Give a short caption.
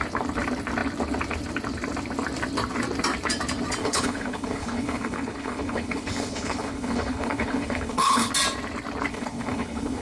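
Pork and preserved vegetables simmering in a stainless-steel wok, a steady bubbling.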